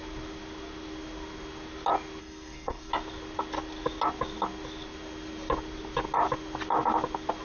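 Irregular knocks and clicks of a glass measuring cup tapping against a plastic mixing bowl as packed brown sugar is shaken and scraped out of it, starting about one and a half seconds in, over a steady low hum.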